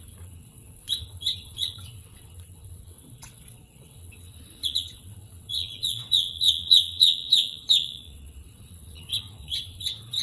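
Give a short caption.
Ducklings peeping.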